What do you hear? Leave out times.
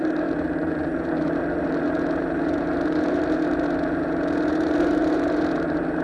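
Tarot Ironman 650 multirotor's electric motors and propellers, heard close up from its onboard camera: a steady, loud drone whose pitch shifts a little as the throttle changes in flight. A hiss swells over it a few times.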